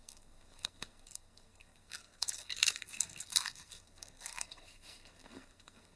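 Lay's potato chips being bitten and chewed, with crisp crackling crunches that come thickest and loudest about two and a half seconds in.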